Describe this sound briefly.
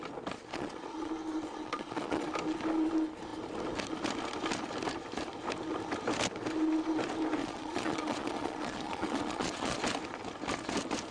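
Downhill mountain bike riding down a rough dirt trail, heard from a camera mounted on the bike: continuous rattling and clatter of the frame and fork with tyre noise, broken by sharp knocks over bumps.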